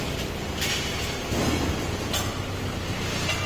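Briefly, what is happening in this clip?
Forklift running while moving a pallet load.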